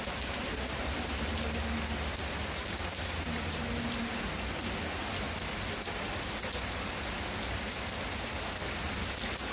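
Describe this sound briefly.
Heavy rain falling steadily on a wet concrete path and grass, a constant hiss dotted with many fine drop patters.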